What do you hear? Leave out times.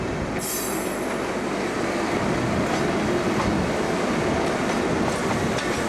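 An electric locomotive runs past at close range with a steady whine.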